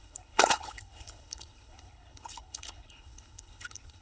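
Hands squelching and sloshing in a shallow hole of muddy water while digging for eels, with one loud wet slap about half a second in and a few softer wet clicks after it. Three faint short calls are heard in the background.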